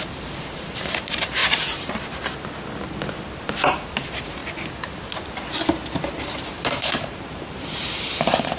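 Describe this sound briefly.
Thick cardboard pages and flaps of a lift-the-flap board book being handled: irregular sharp clicks and taps as the stiff pages and flaps are flipped, between short rustles and scratches of fingers brushing across the pages.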